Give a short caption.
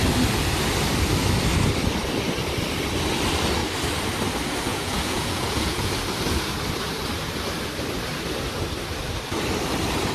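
Ocean surf: waves breaking and washing in, a steady rush with wind rumbling on the microphone. The sound shifts abruptly in level a few times where separate recordings are spliced together.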